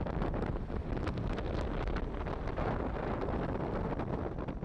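Wind buffeting the microphone: loud, steady noise heaviest in the low end, with many small crackles.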